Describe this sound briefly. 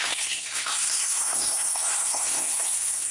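Curry leaves and dried red chillies sizzling hard in hot coconut oil in a pan as a tempering is fried and stirred.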